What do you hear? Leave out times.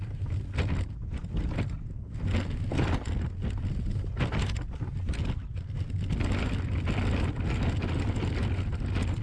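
Wheelchair rolling across a railway foot crossing's deck panels and on to the path beyond: a steady low rumble with many knocks and rattles from the wheels and chair.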